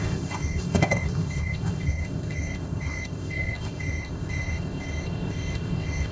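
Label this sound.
car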